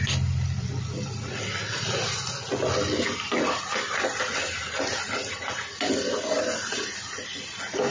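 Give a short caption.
A spatula stirring and scraping chicken masala with gram flour as it fries in an open pressure cooker, with a low sizzle and a few sharp knocks of the spatula against the pot.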